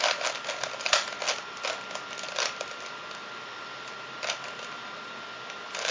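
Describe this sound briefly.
3x3 Rubik's cube being turned by hand: rapid bursts of plastic clicks and rattles as its layers snap round, broken by short pauses.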